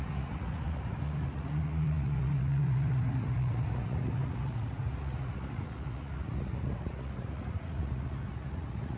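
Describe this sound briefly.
Vehicle engine idling: a steady low hum.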